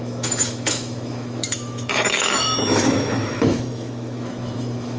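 Kitchen items being handled on a counter: a few sharp clicks, then a louder rattling clatter about two seconds in that rings briefly, and one more knock a second later.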